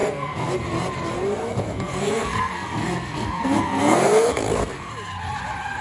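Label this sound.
car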